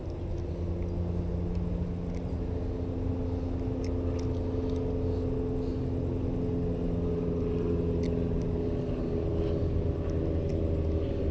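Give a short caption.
A steady low engine rumble whose pitch drifts slowly.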